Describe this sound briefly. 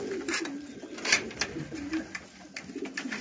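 Domestic pigeons cooing, several at once in overlapping low, wavering calls, with scattered sharp clicks and knocks.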